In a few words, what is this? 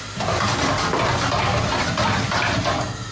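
pan and utensils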